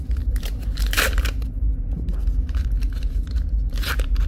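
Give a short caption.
Paper trading-card booster pack wrapper being torn open and crinkled, in several short rips.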